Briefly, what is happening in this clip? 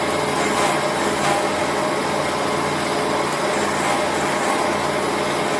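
Bench drill press running with a steady motor hum while its bit drills into small wooden blocks held in a jig, with scattered sharp clicks and knocks.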